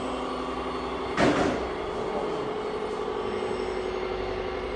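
Radio-controlled model truck running with a steady mechanical hum made of a few held tones, cut by one brief, louder noisy burst about one and a half seconds in.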